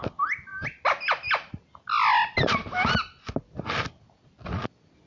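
Indian ringneck parakeet calling in a quick run of short, pitch-gliding squeaks and chatter, with a few sharp clicks, then going quiet about four and a half seconds in.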